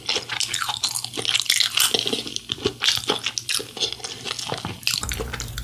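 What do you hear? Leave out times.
Close-miked biting and chewing of a fried cheese ball.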